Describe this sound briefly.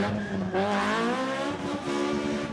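Rally cars on a tarmac stage passing one after another, engines revving hard and falling back through gear changes, with tyres squealing as they slide through corners.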